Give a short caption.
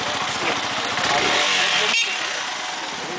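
Kanuni Phantom 180 motorcycle engine idling with a steady, even beat.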